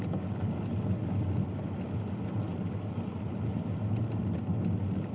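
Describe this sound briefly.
Car driving on a gravel road, heard from inside the cabin: a steady low rumble of engine and tyres on gravel, with a few faint sharp ticks.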